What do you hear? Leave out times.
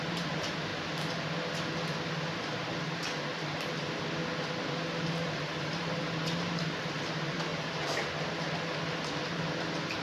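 Steady fan-like hum and hiss, with scattered sharp clicks and crunches from chewing raw vegetables and handling leaves by hand.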